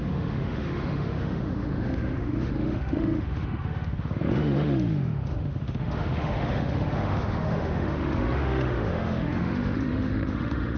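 Motocross bike engine running hard under load, its note dropping sharply about four seconds in, then carrying on with rough, uneven revs.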